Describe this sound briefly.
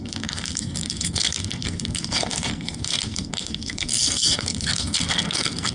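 A Magic: The Gathering Mystery Booster pack's foil wrapper being torn open and crinkled by hand: a long run of sharp rips and crackles, with louder tears now and then.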